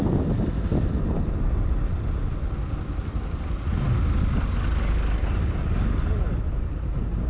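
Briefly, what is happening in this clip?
Motorcycle engine running as the bike rides along, with a heavy low rumble of wind on the bike-mounted camera's microphone.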